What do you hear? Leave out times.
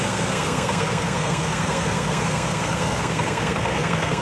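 Single-cylinder water-cooled diesel engine of a three-wheel air-blast orchard sprayer running steadily, with the rush of its 700 mm fan blowing spray mist.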